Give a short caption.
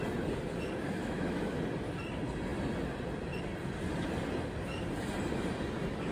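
Freight train of CSX open-top hopper cars rolling slowly past close by: a steady, loud rumble of steel wheels on rail, with clickety-clack over the rail joints and a faint wheel squeal.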